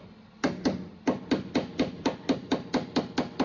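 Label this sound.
hammer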